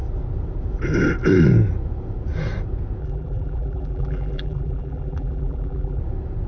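A man clears his throat in two short bursts a little over half a second in, over the steady low rumble of a car running.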